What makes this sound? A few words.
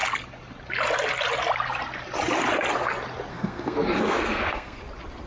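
waves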